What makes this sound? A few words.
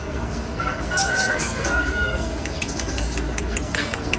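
rooster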